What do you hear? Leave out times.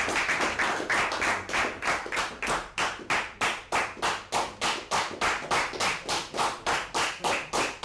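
Audience applauding.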